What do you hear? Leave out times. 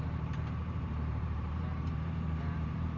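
Engine of a large truck heard from inside the cab while driving, a steady low running note that rises and falls a few times as the engine speed changes.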